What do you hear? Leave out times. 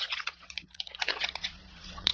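Plastic shopping bag rustling and foil trading-card packs crinkling as they are handled.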